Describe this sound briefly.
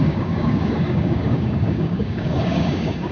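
Ocean surf breaking and washing over a rocky reef, water pouring off the rock ledges, with wind rumbling on the microphone.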